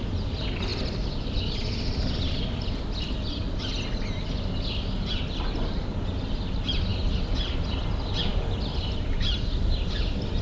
Mariánske námestie, Žilina, Slovensko - Mariánske námestie, Žilina, Slovakia
Almost empty square because of quarantine.